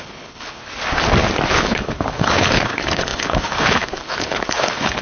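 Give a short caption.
Handling noise from the camera being picked up and carried.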